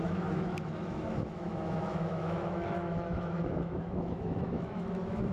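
BTCC touring cars' turbocharged four-cylinder racing engines running hard around the circuit: several engine notes overlapping in a steady drone, with a brief sharp tick about half a second in.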